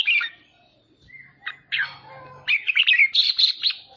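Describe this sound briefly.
Caged red-whiskered bulbul singing and chattering in short, quick phrases with brief pauses between them.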